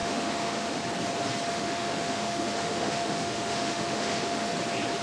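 Steady hiss with a steady whine under it, and a few faint clicks as a thin nail punches small holes around the rim of an aluminium can.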